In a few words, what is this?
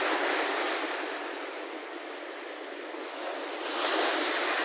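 sea waves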